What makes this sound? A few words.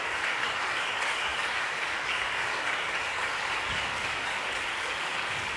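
applause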